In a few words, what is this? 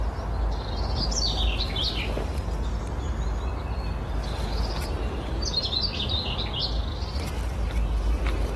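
bird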